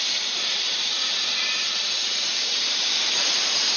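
CNC air plasma torch cutting metal plate: a loud, steady, high hiss of the plasma arc and its compressed-air jet.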